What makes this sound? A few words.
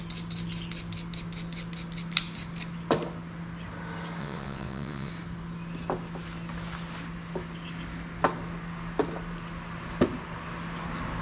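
bolts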